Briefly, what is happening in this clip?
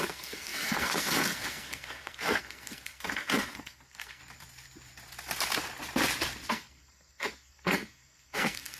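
Oil palm fronds being cut with a long-pole harvesting sickle (egrek): a long run of sharp cracks and crackling, rustling crashes as dry fronds are cut and fall through the undergrowth.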